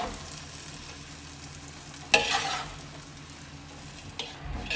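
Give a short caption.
Noodles, pork and cabbage stir-frying in a wok.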